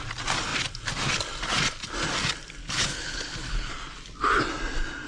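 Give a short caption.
Digging by hand.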